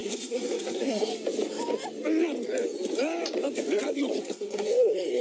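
Several men's wordless shouts and grunts in a scuffle, short strained cries one after another.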